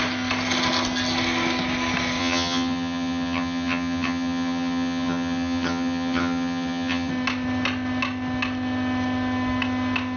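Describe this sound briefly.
Hand chisel cutting a carved relief into a hardwood board.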